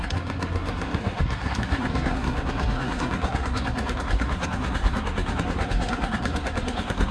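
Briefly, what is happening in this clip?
Boat engine running steadily, with a rapid, even pulse.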